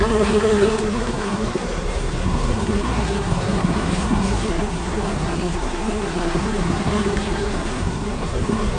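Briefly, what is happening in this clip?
Many bees buzzing as they forage on maize tassels: a steady hum of overlapping wingbeats.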